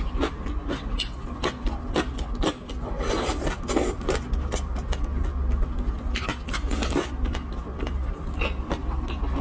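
Close-miked mouth sounds of eating sauced seafood: wet chewing and lip smacks, a quick run of small clicks, with two longer slurping sucks, one about three seconds in and one about six seconds in.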